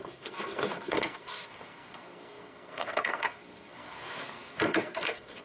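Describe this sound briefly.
Scattered light clicks and taps as metal acorn nuts and a plastic engine cover are handled and fitted by hand.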